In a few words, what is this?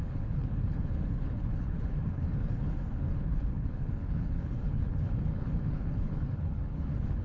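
vehicle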